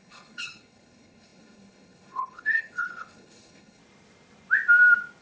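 Young cockatiel calling: a short chirp, then a few short whistled notes that slide in pitch, and near the end a louder whistle that rises and then holds briefly on one note.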